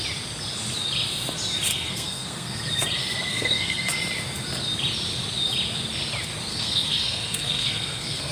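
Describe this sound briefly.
Insects chirring in quick pulses.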